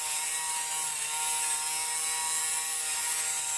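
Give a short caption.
Torras USB-rechargeable lint remover (fabric shaver) running steadily over a wool coat: its small motor hums at an even pitch with a high hiss as the spinning blades shave the bobbles off the fabric.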